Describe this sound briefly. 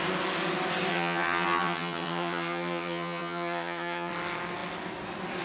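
A pack of Hornet-class four-cylinder compact race cars running laps on a short oval. Several engine notes overlap, each rising and falling as the cars come off and into the turns.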